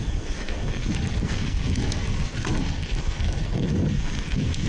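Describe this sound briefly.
Wind buffeting the microphone while a mountain bike rolls fast over a gravel fire road, with the tyres crunching on gravel and the bike rattling in scattered sharp clicks.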